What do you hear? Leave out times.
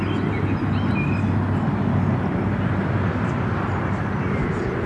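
Steady outdoor background noise with scattered short bird calls.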